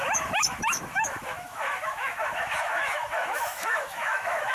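A pack of hunting dogs yelping and baying in a continuous, overlapping chorus while giving chase after wild boar. A few sharp, rising yelps stand out about half a second to half a second in.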